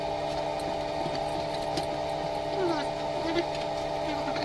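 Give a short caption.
Steady electrical hum made of several fixed tones.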